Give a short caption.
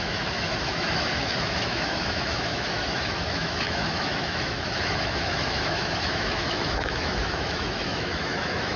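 Heavy rain pouring steadily in a thunderstorm.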